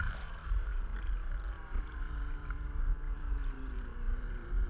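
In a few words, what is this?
jet ski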